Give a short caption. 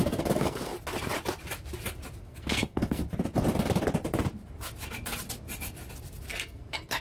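Hand tiling work on a mortar bed: steel trowels scraping and slapping wet cement mortar, with scattered knocks and taps as tiles are set down and tapped into place.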